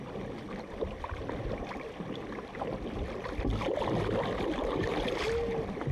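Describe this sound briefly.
Paddles of a large multi-person canoe dipping and pulling through the water in uneven strokes, with water splashing and rushing along the hull close to the microphone.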